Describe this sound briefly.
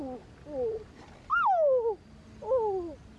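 Young crocodile giving repeated distress calls while held up by the neck.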